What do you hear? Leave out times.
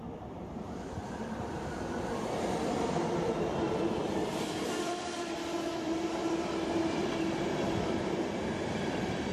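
Locomotive-hauled passenger train rolling past close by on the station track, the wheels rumbling on the rails with thin squealing tones.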